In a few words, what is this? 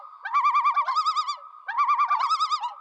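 animal calls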